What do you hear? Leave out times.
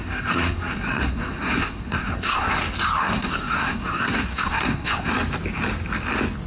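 A person biting off and chewing mouthfuls of a frozen flavoured ice block, with continuous crisp, crackly ice crunching.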